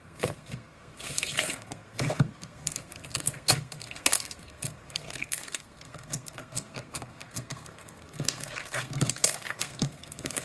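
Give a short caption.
Hands squeezing and kneading a pink slime, giving irregular sticky crackles and pops, sometimes in quick clusters.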